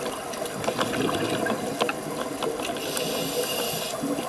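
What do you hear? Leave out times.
Scuba diver breathing through a regulator, heard underwater.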